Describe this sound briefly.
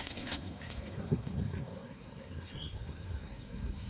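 Greyhound making low dog noises while nosing about under a shrub.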